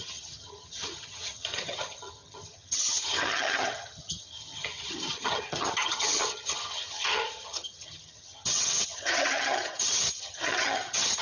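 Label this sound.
paint sprayer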